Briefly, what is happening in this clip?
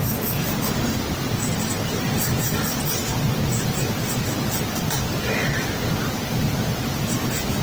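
Pencil drawing on paper: faint, steady scratching of sketch strokes with small ticks as the lead touches down and lifts.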